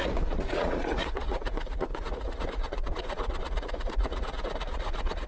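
Hand smoothing plane taking light, skewed passes across the end grain of a walnut cutting board. Several short scraping strokes are loudest in the first second and a half, then give way to a quicker run of fainter scrapes.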